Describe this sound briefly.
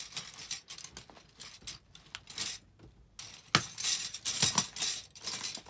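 Disposable plastic spoons crackling, snapping and clattering as they are trodden on and crushed underfoot, in stretches of dense clicking with a few brief pauses.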